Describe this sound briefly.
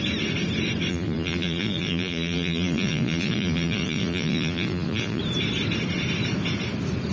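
Outdoor ambience with bird chirps, a continuous high-pitched thin whine and a low rustling haze.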